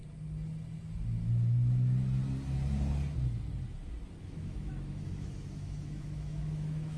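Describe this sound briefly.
Low rumble of a motor vehicle engine.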